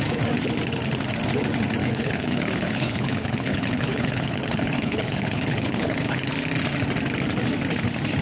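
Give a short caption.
Engine of a motorized outrigger boat (bangka) running hard at the shoreline, its propeller churning up spray; a loud, steady engine noise without a break.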